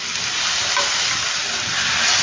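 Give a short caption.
Hot sauce sizzling as it is spooned over chicken in a pre-heated pan.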